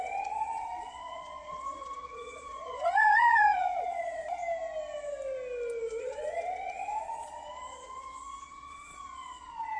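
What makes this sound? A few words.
siren and dog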